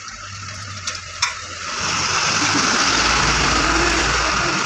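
A motor vehicle's engine passing close by: it swells from about two seconds in, is loudest about four seconds in, and begins to fade near the end.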